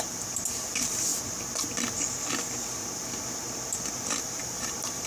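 A handful of short, soft clicks at irregular intervals from a laptop being used to navigate between web pages, over a steady high hiss.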